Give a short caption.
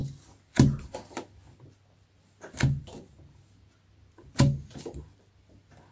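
Stiff paper flash cards being handled and swapped at a table.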